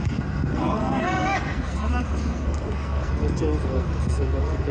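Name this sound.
football kick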